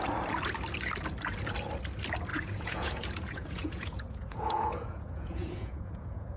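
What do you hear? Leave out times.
Ice water in a clawfoot bathtub trickling and lightly splashing as a person sitting in it shifts and moves their arms, with many small drips and ticks of water.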